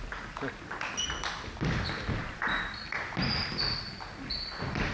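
Sports shoes squeaking and feet thudding on a wooden sports-hall floor as table tennis players move between points, with a few light clicks.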